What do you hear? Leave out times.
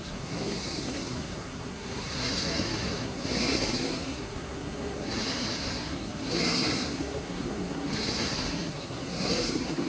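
A person breathing in and out close to the microphone.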